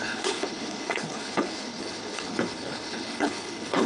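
Dry twigs and a stick snapping and clicking as a branch is pushed through brush, about eight sharp irregular snaps in four seconds, the loudest near the end.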